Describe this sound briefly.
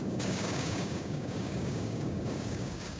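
Hurricane-force eyewall wind and torrential rain lashing a truck, a loud, steady rushing noise with wind buffeting the microphone.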